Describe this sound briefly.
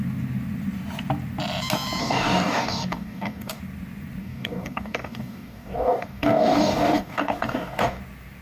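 White plastic housing of a 360° fisheye IP camera being handled, turned over and set down.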